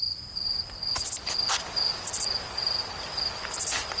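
Crickets chirping in a steady, pulsing high trill, with brief higher-pitched buzzes recurring every second or so and a few sharp clicks, the loudest about a second in.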